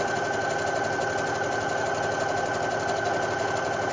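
Brother Innov-is NV1300 computerised sewing machine running steadily at raised speed, stitching a one-step buttonhole automatically: fast, even stitching with a constant motor whine.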